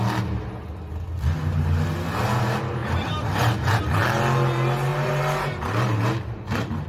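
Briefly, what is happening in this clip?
Monster truck engines revving hard, their pitch rising and falling over and over as the trucks accelerate and ease off.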